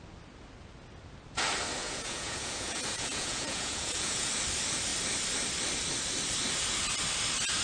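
Airbrush spraying paint: a steady hiss that starts sharply about one and a half seconds in, runs for about six and a half seconds, and cuts off suddenly near the end.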